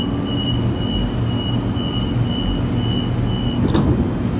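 Door-closing warning beeps on a Sydney Trains Waratah electric train: a high tone repeating about twice a second, then a thump as the sliding doors shut about four seconds in, over the steady low hum of the stationary train.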